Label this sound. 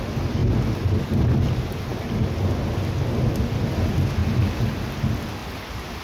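thunder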